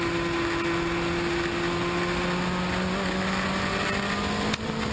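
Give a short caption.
Open-cockpit prototype race car's engine heard onboard at speed.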